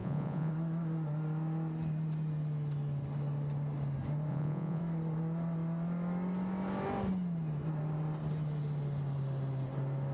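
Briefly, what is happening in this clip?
Sports car engine heard from inside the cabin while lapping a race track: a steady drone under load that slowly climbs in pitch.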